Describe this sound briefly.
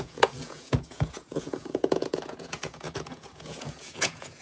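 A cardboard box being cut and pried open by hand: a thin metal tool scraping along the sealed flaps, paperboard tearing and rubbing, with scattered clicks and taps as the box is handled.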